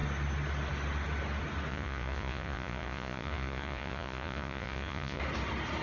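A Puyuma (TEMU2000) electric express train standing at the platform, its onboard equipment humming low and steady. The deeper hum tones drop away about five seconds in, and a faint steady higher whine begins near the end as another train approaches.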